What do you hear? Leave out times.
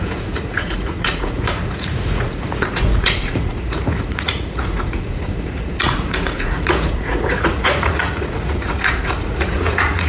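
Close-miked eating of spicy seafood, octopus and prawns: chewing and biting, with many short sharp wet clicks and smacks.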